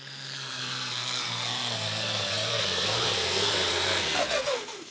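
Pro Farm pulling tractor's diesel engine running hard, loud and steady. About four and a half seconds in, a few short notes glide downward over the engine, and then the sound cuts off suddenly.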